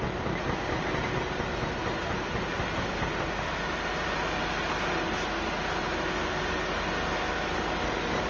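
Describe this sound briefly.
Heavy diesel engine running steadily, with a rapid, even pulse.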